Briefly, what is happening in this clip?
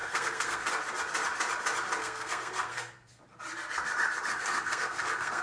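Handsaw cutting into a wooden 2x14 stair stringer to cut out a step notch.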